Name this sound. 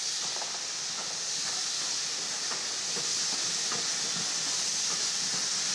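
steam locomotive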